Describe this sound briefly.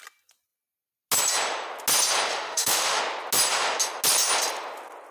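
A shot timer's high start beep.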